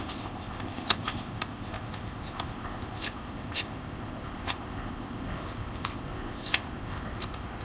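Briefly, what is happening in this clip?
Paper strips being handled and bent into rings by hand: faint crinkling with scattered small sharp clicks and taps over a low steady hiss.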